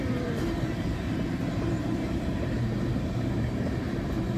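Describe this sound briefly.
Empty aluminium coal gondolas of a freight train rolling past close by.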